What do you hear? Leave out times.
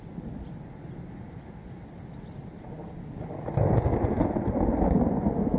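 Thunder from a supercell thunderstorm: a low rumble.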